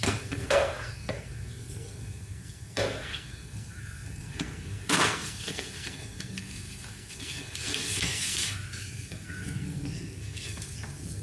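Silicone spatula scraping and stirring raw soap batter in plastic measuring jugs, with a few sharp knocks and taps of the jugs and spatula. The loudest knock comes about five seconds in, and a stretch of soft scraping follows a few seconds later.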